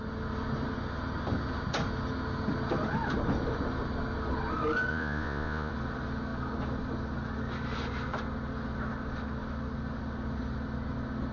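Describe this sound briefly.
Trolleybus running slowly: a steady electrical hum with several held tones, a few rising whines, and occasional short knocks and rattles.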